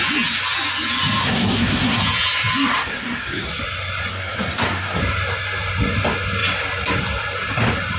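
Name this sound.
washing machine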